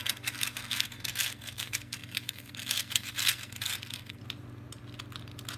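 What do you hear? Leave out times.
Plastic Meffert's Gear Ball puzzle being twisted rapidly to scramble it.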